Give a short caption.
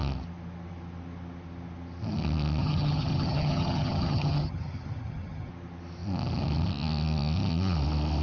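An exhausted man sleeping on his back with his mouth open, snoring loudly.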